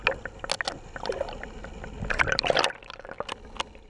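Water sloshing and gurgling around a camera held underwater, with many irregular clicks and pops.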